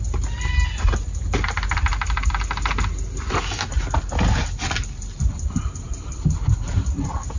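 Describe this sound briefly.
A plastic flour bag being handled as flour is shaken from it into a camp oven: faint crinkling.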